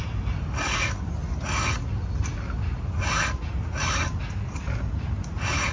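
Hand file rasping in slow, unevenly spaced strokes, about six of them, as when a chainsaw chain's cutters are sharpened with a round file. A low steady rumble lies underneath.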